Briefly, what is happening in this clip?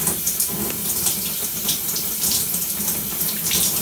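Sink tap running steadily while a washcloth is wetted under the stream, with irregular splashes.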